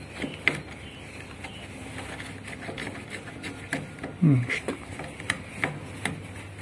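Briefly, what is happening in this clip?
Scattered small metal clicks and taps as the clamp and spring-loaded chain stop of a saw-chain sharpening machine are worked by hand.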